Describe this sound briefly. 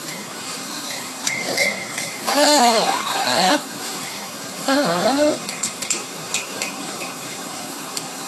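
A young baby cooing softly in several short vocal sounds, with faint tinkling, chime-like notes and light clicks from a baby toy between them.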